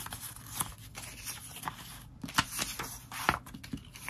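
Paper and small craft embellishments being handled on a tabletop: soft rustling with a few scattered light clicks and taps.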